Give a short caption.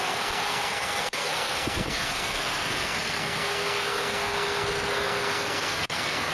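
A Volkswagen 1.8-litre turbocharged four-cylinder engine idling steadily under the open hood.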